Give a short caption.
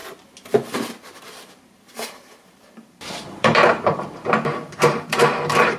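Handling noises.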